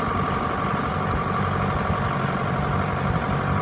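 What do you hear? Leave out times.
John Deere 6420L loader tractor's four-cylinder diesel engine running steadily at low speed as the tractor is driven slowly, with a steady whine sitting above the low engine note.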